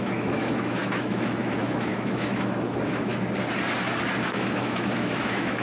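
Plastic bread bag rustling faintly and intermittently as bread is taken out of it, over a steady low hum, with a small click a little over halfway through.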